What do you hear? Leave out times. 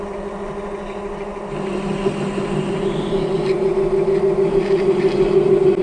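Mini metal lathe running with a steady motor hum while a parting tool cuts into the spinning rod to part it off.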